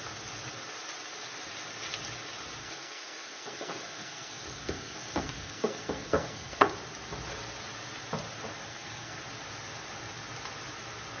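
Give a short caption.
Carrots and onions sizzling in oil in a frying pan, with a steady hiss throughout.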